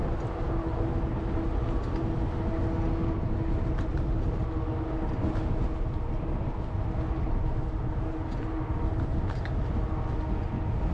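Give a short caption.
Wind rushing over the microphone of a moving bicycle, with a steady hum of several tones underneath.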